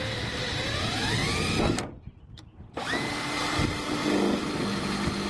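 Cordless drill boring through a sheet-metal car trunk lid. It runs in two goes: first its whine climbs in pitch and stops about two seconds in, then after a short pause it runs again at a steady pitch and stops just before the end.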